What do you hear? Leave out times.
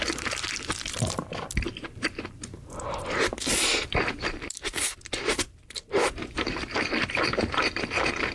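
Wooden spoon stirring and scraping rice mixed with crab meat inside a king crab's shell, close-miked: dense crackly scraping and small clicks as the spoon works against the hard shell.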